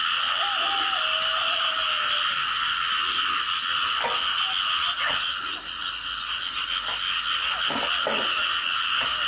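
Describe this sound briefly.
A dense, steady chorus of frogs calling, with a faint rapid ticking in two stretches and a few sharp clicks.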